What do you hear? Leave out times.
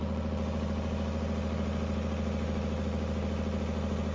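Small petrol engine running steadily at one constant speed, an even hum that does not change in pitch.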